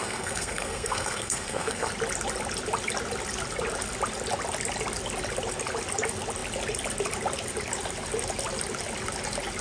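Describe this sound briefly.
Steady trickle of running water into a shallow pond, with many small drips and splashes throughout.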